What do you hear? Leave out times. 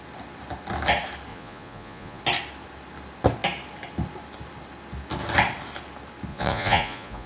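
Kitchen knife cutting yellow onion into small cubes.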